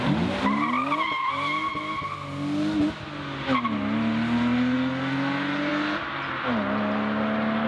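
BMW E36 rally car passing and accelerating hard away, its engine pitch dropping as it goes by, then climbing and falling back at two upshifts, about three and a half and six and a half seconds in. A high tyre squeal lasts about a second and a half, starting about half a second in.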